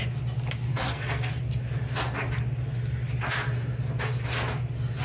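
Soft rustles and light taps of paper and lace trim being handled and laid on a book page, over a steady low hum.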